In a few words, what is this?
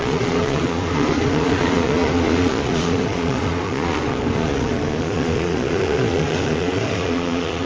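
race cars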